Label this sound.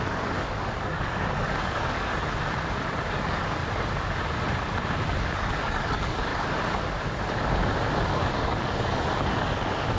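skiing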